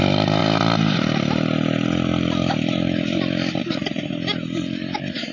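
Small motorcycle engine revving hard as the bike pulls away across loose sand, its pitch climbing and then dropping about half a second in. The engine sound then fades steadily as the motorcycle rides off into the distance.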